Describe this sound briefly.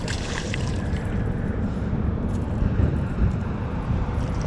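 Wind buffeting the microphone in a steady low rumble, with a few short clicks.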